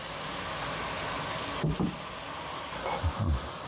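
Chopped onion sizzling in hot olive oil and garlic in a frying pan, the hiss swelling over the first second. Two pairs of sharp knocks of a utensil against the pan come about two seconds in and again about three and a half seconds in.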